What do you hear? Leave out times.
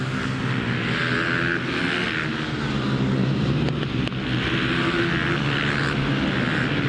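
Several supermoto race motorcycles' engines at racing revs, the pitch climbing and dropping over and over as riders accelerate, shift and brake for corners.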